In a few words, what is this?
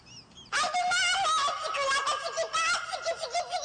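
laughter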